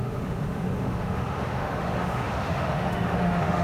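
Steady low hum of a motor vehicle's engine running close by, growing slightly louder in the second half.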